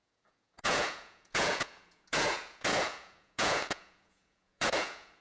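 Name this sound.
handgun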